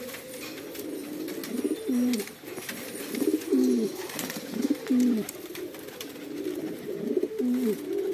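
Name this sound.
pigeon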